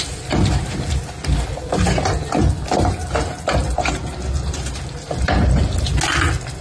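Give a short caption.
Wooden spatula stirring chunks of beef through a thick, wet tomato sauce in a nonstick pot: wet, sloshing stirring with scattered scrapes and soft knocks against the pot.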